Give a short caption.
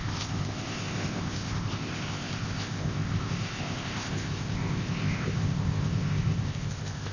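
Steady low rumble with faint scattered ticks over it.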